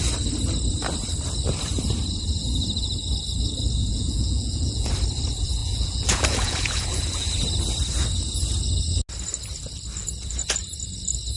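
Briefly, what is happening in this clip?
Night-time outdoor ambience of steady insect chirring, with a few short knocks and rustles of gear being handled.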